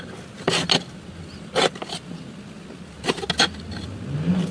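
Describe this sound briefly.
Irregular light clicks and taps of a steel ruler and pencil being handled and set down on a thin wooden board, over a faint low hum in the background.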